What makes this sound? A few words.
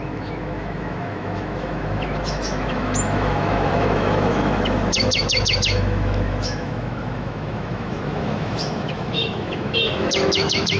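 tit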